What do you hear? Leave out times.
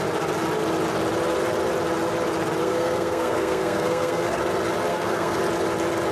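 McLaren MP4/5 Formula 1 car's Honda V10 engine idling steadily at a high, even pitch, its note holding with only slight wavers.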